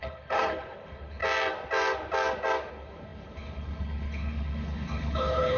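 Air horn of an approaching Metra commuter train's diesel locomotive sounding four short blasts, with a faint brief toot just before them. Then the locomotive's rumble grows steadily louder as it nears, and a held tone joins near the end.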